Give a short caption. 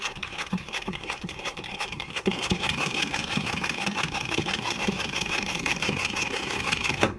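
Singer 111W101 industrial walking-foot sewing machine, driven by a servo motor, stitching through denim at six stitches per inch.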